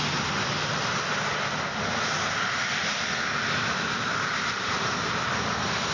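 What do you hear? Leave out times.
Boeing 737-400 airliner's CFM56 jet engines running as it taxis: a loud, steady rumble with a thin high whine over it.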